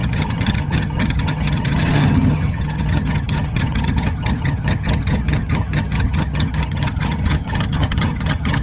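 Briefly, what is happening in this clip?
A Boss Hoss motorcycle's V8 engine, just started, idling with an even lumpy pulse.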